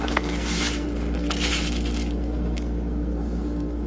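Chia seeds poured from a pouch into a mixing bowl, in two short bursts of rustling and pattering in the first half, with a few light clicks and a faint steady hum.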